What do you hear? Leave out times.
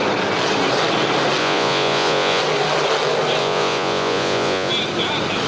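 A pack of B-Mod dirt track race cars at racing speed, their engines loud throughout and repeatedly rising and falling in pitch as the cars sweep through the turns and down the straights.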